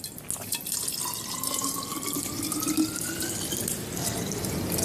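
Water running from a tap into a pot, its pitch rising steadily as the pot fills, with a few light knocks of the vessel.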